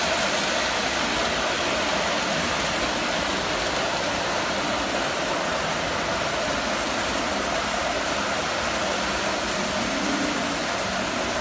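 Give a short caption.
Lionel O gauge model trains running on three-rail track.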